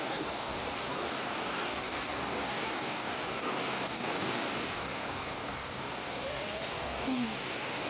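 Small sea waves washing onto a sandy beach: a steady wash of surf, with a little wind on the microphone. A brief faint pitched sound comes in about six to seven seconds in.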